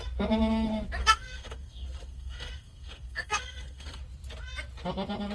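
Boer goat bleating, two short calls: one about half a second in and another near the end.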